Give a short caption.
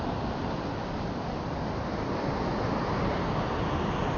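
Sea surf washing against the rocks.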